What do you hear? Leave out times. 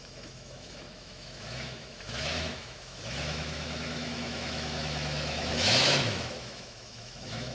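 A Chevy short-bed pickup's engine revved and let off again and again as the truck climbs a muddy trail.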